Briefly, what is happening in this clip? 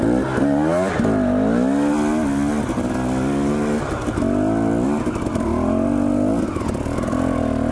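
Dirt bike engine pulling up a trail climb, its revs rising and falling constantly as the throttle is worked.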